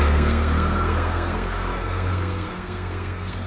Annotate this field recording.
Birds singing, Traffic Sound, Road corner, Standing under a tree, Hot weather, Sony PCM D50+ Soundman OKM II